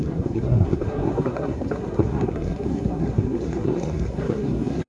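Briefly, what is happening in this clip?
Small boat's motor running steadily under way, with wind buffeting the microphone.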